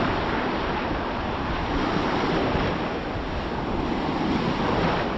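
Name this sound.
sea waves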